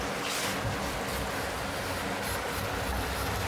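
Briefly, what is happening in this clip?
Knife blade scraping along a straightedge as it scores a sheet of fiber cement board (Hardie board): a gritty scrape, with a few sharp clicks later on.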